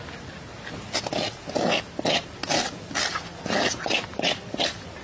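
Cooked noodles being tipped from a metal bowl onto a pile in a metal tray: a quick run of short, noisy strokes, about two or three a second, beginning about half a second in.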